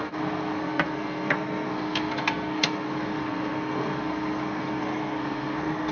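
John Deere tractor engine idling steadily, with about six sharp metallic clicks in the first three seconds as a spanner works the feed wagon's belt tensioner bolts.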